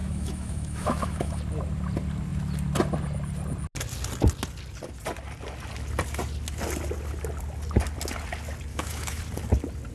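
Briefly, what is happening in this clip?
Wet plants being picked by hand in a muddy, flooded field: irregular snaps and rustles of genjer (yellow velvetleaf) stems and leaves, with sloshing in the mud and water, over a steady low rumble.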